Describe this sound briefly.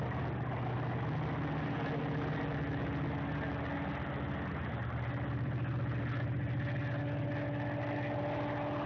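GO Transit bilevel commuter train passing with its diesel locomotive pushing at the rear, the engine drone growing louder as the locomotive comes by.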